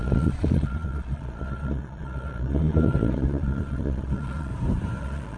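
Backup alarm on a semi tractor-trailer beeping steadily while it reverses, a little faster than one beep a second, with the truck's diesel engine running underneath.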